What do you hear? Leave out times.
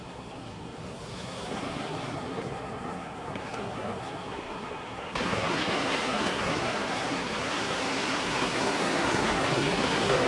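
Ocean surf washing onto the beach, a steady rushing noise that swells and ebbs, with wind buffeting the microphone.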